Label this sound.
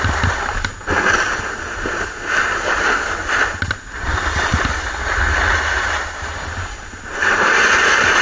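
skiing on snow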